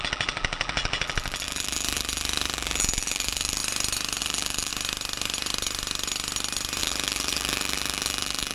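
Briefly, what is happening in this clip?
Electric demolition breaker hammering continuously into old, thick, steel-mesh-reinforced concrete foundation.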